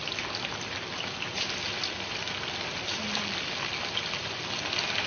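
Julienne-cut boneless chicken strips deep-frying in hot oil in an aluminium wok: a steady sizzle with fine crackling, the chicken being fried half-done.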